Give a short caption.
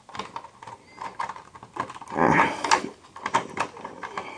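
Hard plastic toy parts clicking, tapping and scraping as an action figure is worked into the cockpit seat of a plastic toy tank: scattered small clicks.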